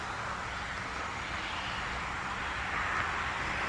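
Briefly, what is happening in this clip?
Federal Signal 2001-SRN rotating electromechanical outdoor warning siren sounding a steady alert tone.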